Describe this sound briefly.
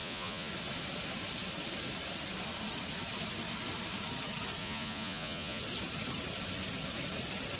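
Dense chorus of cicadas: a loud, steady, high-pitched buzzing hiss that holds without a break.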